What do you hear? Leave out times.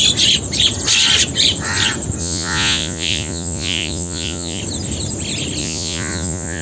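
Rapid high chirping calls, coming in repeated quick series, over a steady low background hum.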